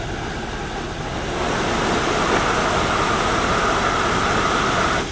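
Steady rushing of a fire hose line flowing about 200 gallons a minute through a smooth-bore nozzle, with the fire engine's pump running. It swells about one and a half seconds in, then drops off abruptly shortly before the end.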